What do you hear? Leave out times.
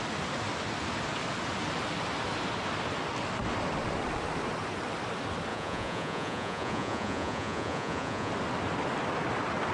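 Mountain river rushing, an even hiss.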